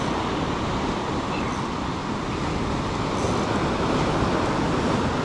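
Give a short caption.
Steady rush of surf breaking and washing up a sandy beach, mixed with wind noise on the microphone.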